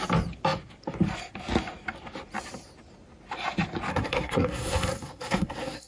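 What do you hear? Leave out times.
Small wooden model-ship parts and tools being handled.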